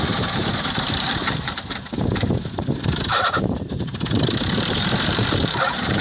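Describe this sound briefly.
Rakovica 65 tractor's diesel engine running hard under load while its Rinieri flail mulcher chops through brushwood, a dense, steady clatter of flails and engine. The tractor is struggling a little with the mulcher.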